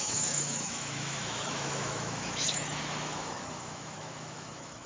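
A motor vehicle passes on the road, its tyre and engine noise swelling and then fading away. About two and a half seconds in there is one short, high squeal.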